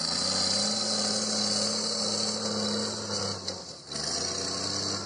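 Trial truck's diesel engine working hard under load as it climbs a steep dirt bank, a loud steady engine note that eases briefly about four seconds in and then picks up again.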